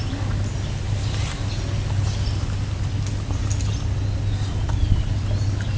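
A dog eating from a stainless steel bowl: faint chewing and mouthing of the food with scattered small clicks, and one louder knock a little before the end. A steady low hum runs underneath.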